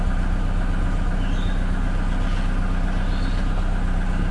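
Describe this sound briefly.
A steady low mechanical drone like an idling engine or running motor, with faint high puppy squeaks a few times over it.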